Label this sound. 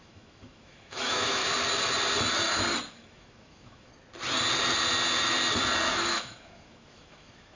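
power drill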